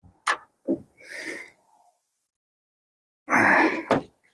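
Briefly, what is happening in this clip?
A few sharp metallic clicks and knocks from a wrench being handled at a corroded truck battery terminal, with a brief rustle.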